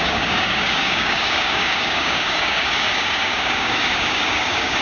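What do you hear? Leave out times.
Four-engine Boeing 747 landing.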